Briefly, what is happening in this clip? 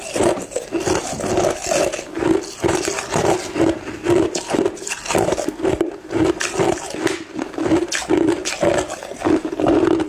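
Hard ice chunks being bitten and chewed close to the microphone.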